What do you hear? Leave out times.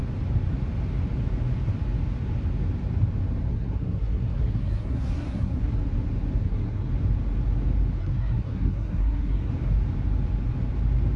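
Steady road noise and engine rumble of a car heard from inside its cabin, driving on a rain-soaked road with the tyres hissing on the wet surface.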